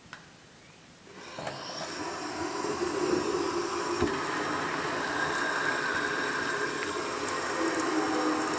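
A kitchen tap comes on about one and a half seconds in, and water runs steadily into a metal sink, rinsing soap suds down the drain.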